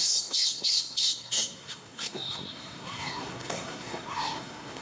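Baby macaque screaming in distress as its mother pins it down: a run of harsh, high shrieks about three a second, then, after a short lull, a few quieter squealing cries that wobble in pitch.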